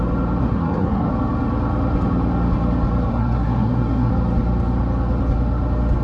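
The 1928 Lombard Model T tracked dump truck's Hercules YXC-2 six-cylinder engine idling steadily.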